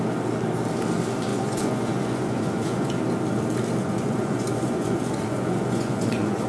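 Steady low hum of room or grill ventilation, with a few faint light clicks of chopsticks and tongs.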